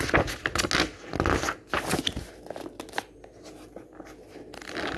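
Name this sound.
book pages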